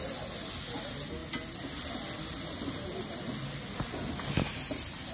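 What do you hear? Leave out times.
Tomato slices sizzling in oil on a flat griddle, stirred with a metal spoon.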